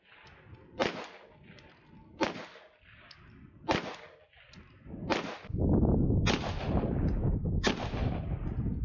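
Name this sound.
pistol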